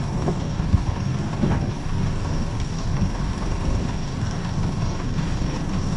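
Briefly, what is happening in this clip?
Car engine running slowly with a steady low rumble, heard from a camera mounted on the bonnet. A faint, steady high-pitched whine sits above it.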